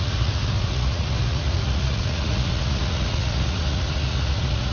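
Steady drone of a Cessna's single piston engine and propeller heard from inside the cockpit in flight, a constant low hum under an even hiss.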